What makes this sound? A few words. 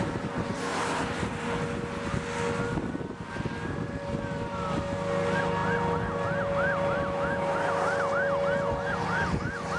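siren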